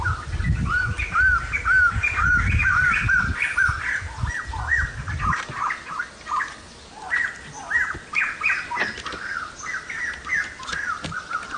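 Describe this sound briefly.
Birds chirping in quick repeated phrases of short notes, going on and off throughout.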